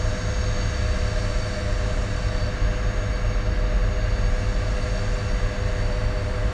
power station, Toplarniška ulica, Ljubljana - industrial ambience
near the thermo-electrical power station, buzz and hum from the electrical devices.
(Sony PCM-D50, DPA4060)